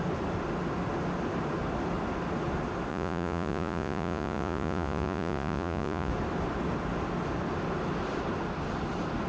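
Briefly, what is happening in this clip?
A vessel's engine running steadily at sea, with water rushing along the hull.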